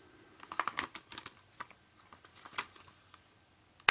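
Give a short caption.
Clear plastic Blu-ray case being handled while its paper cover insert is pulled out and slid back under the plastic sleeve.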